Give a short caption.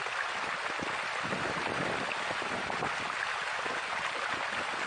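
Steady hiss of running water, trickling with scattered small drips and ticks.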